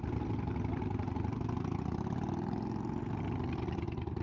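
Motorcycle engines running steadily at low speed.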